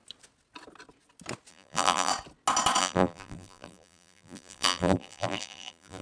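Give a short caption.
Metal hand tools and engine parts clinking and rattling in irregular bursts as an 8 mm wrench works the bolts of a small Honda-clone engine's cover during teardown.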